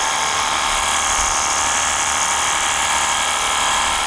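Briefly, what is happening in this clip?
Ingco 20V cordless pressure washer running steadily, its battery-powered pump motor whining under the hiss of the spray, as it sprays soapy foam through a bottle attachment.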